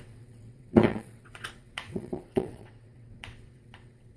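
Scattered clicks and knocks from a plastic trimmer recoil starter and a screwdriver being handled on a table, with one louder knock about a second in.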